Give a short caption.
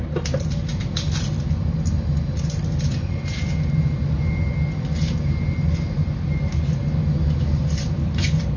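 Kitchen knife striking a cutting board as a red onion is diced.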